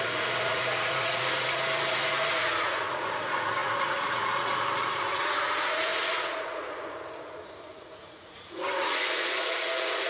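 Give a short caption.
Nickel Plate Road 765, a 2-8-4 Berkshire steam locomotive, rolling past with a steady rumble of running gear and wheels.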